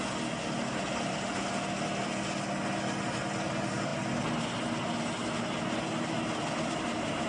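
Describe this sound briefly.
Diesel engines of a forage harvester and tractors hauling forage wagons, running steadily, with the sound changing abruptly at several cuts.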